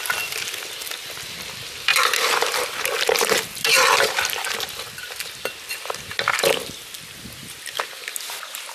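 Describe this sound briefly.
Wire-mesh skimmer scraping and clinking against a large metal wok as cooked beef rib bones are lifted out of the broth. The clatter comes in bursts with quieter stretches between.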